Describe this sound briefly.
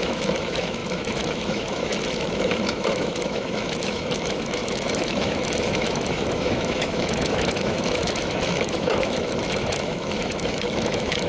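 Steady rattle and rumble of a cyclocross bike ridden fast over grass and dirt, heard close through a camera mounted on the bike, with occasional sharp knocks from bumps.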